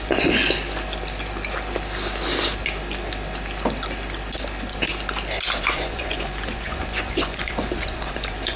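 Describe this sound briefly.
Close-miked mukbang eating sounds: chewing and lip-smacking as two people eat soft yam fufu and bitter leaf cocoyam soup by hand, with irregular short wet clicks and smacks.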